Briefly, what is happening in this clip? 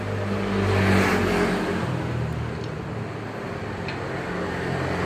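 Street traffic passing close by. Engines hum low throughout.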